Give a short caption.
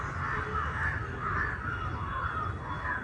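Crows cawing, many at once, in a continuous chorus of overlapping calls.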